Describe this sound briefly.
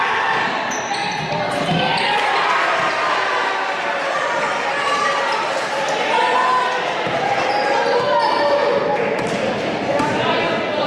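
Basketball game in a gymnasium: a ball bouncing on the hardwood court amid spectators' and players' voices, all echoing in the large hall.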